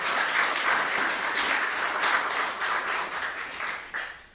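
Audience applauding, with many hands clapping in a dense patter. It thins out a little near the end and then cuts off suddenly.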